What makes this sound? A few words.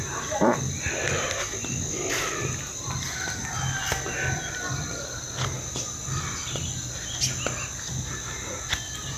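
rooster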